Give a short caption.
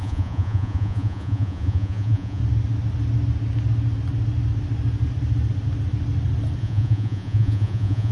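Ducati Monster's 937 cc Testastretta V-twin idling steadily.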